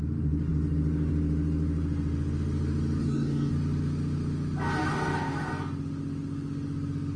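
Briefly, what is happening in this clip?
Cummins ISX 525 hp diesel in an International ProStar dump truck loaded with gravel, heard from inside the cab, pulling through the gears of its 18-speed transmission.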